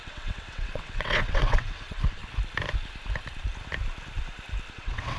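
Shallow mountain creek running over rocks under a rough, low buffeting on the microphone, with several brief sharp sounds scattered through.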